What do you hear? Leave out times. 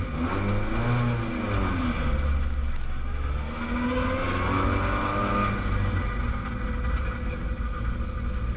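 Rally car engine idling, heard from inside the stripped cabin.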